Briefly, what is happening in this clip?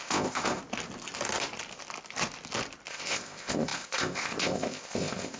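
Clear plastic wrap crinkling and rustling as it is handled and pulled off a large cardboard box, in irregular crackles.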